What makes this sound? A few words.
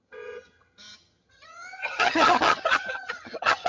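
car horn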